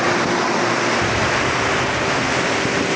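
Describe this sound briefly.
Ocean surf.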